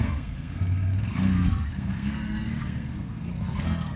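Quad bike (ATV) engine running under throttle, revving up in two surges in the first two seconds, then running on steadily.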